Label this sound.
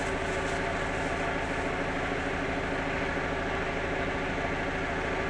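sacks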